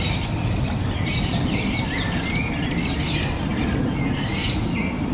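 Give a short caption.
Small birds chirping in the background: many quick, high down-sweeping chirps and a few short rising notes, over a steady low rumble.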